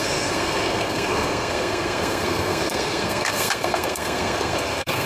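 Steady outdoor background hiss, with a handful of short sharp clicks and taps a little past the middle, as from handling a sickle and cooking pan.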